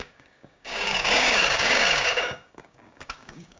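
Small electric mini food processor running in one burst of about a second and a half, its blade chopping a thick rosemary, garlic and parsley paste, the motor's pitch wavering as it works. Short plastic clicks come before it as the lid is fitted and after it as the lid is taken off.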